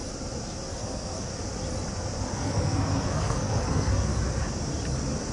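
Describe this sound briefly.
Insects droning in a steady high-pitched chorus.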